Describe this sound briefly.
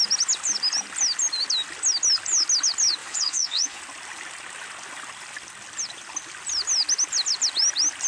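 Pleci (white-eye) singing in long phrases of rapid, high twittering notes, four phrases with short pauses between, over steady trickling water.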